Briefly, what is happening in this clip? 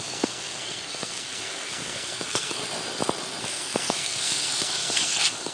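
Thinly sliced beef sizzling in a stainless-steel pot on an induction hob, with chopsticks clicking against the metal as it is turned.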